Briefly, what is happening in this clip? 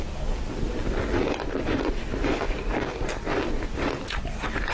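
Crunching bites into a chunk of frozen shaved ice dusted with matcha powder: a dense, irregular run of sharp cracks and crackles as the ice breaks between the teeth.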